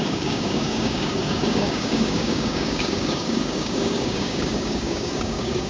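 A steady low rumble of outdoor background noise with no distinct events in it.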